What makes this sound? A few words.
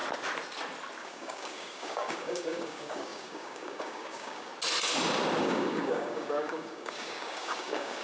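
voices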